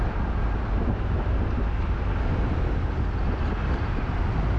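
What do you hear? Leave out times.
Steady city street noise: a continuous din of passing traffic and engines, with voices in the mix.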